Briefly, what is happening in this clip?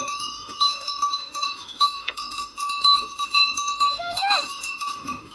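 A flock of sheep with bells.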